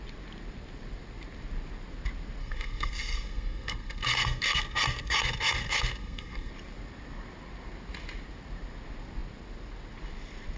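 AK-style airsoft electric rifle firing a quick string of about nine shots in two seconds, about four and a half seconds in.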